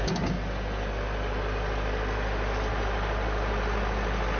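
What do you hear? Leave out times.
Kubota L4701 tractor's four-cylinder diesel engine running steadily while dragging a large oak log on a chain.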